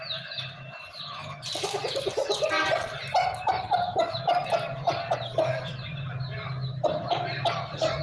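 Black Aseel rooster clucking in a run of short, quick clucks, about three a second, while it pecks at the ground, with a harsher call about one to two seconds in. A steady low hum runs underneath.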